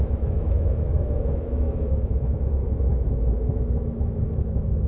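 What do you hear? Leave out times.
2007 Corvette C6's 6.0-litre LS2 V8 pulling hard, heard from inside the cabin.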